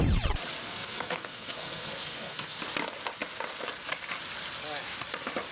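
A loud low boom lasting under a second, then skateboard wheels rolling on asphalt: a steady crackling hiss with scattered sharp clicks.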